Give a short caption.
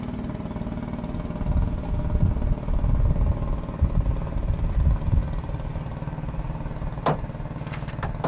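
A small boat engine running steadily at low revs.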